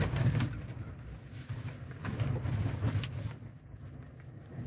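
Chevrolet Silverado ZR2's 6.2-litre V8 heard from inside the cab as the truck reverses on a gravel trail, the low engine note swelling twice under throttle, with scattered clicks and knocks from underneath.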